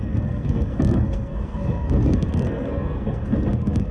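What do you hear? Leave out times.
Running noise of an electric train heard from inside the passenger car: a steady low rumble with frequent knocks of the wheels over rail joints.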